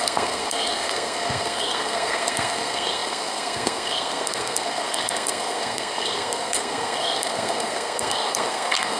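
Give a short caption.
Wood and pine cones burning in a metal mangal grill, crackling with scattered sharp pops.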